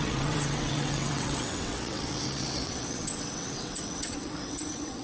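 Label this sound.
engine and tools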